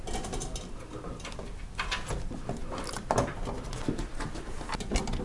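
Scattered light clicks and scratchy rubbing as the main 24-pin ATX power cable and its plastic connector are handled and worked into the motherboard's socket, with a sharper click or two near the end.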